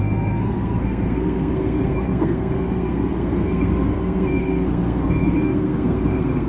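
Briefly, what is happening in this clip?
Hidromek 102B backhoe loader's diesel engine revving up and dropping back over and over as it works through its loading cycles.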